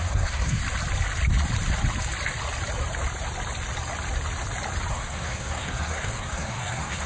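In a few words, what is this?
ambient noise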